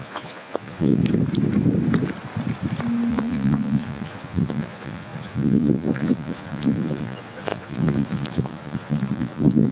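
Footsteps tramping over the woodland floor, with twigs cracking underfoot and uneven rumbling from wind or handling on the phone's microphone. A short steady low tone comes in about three seconds in.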